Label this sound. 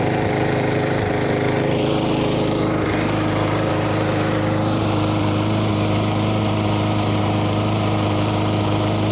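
lawn mower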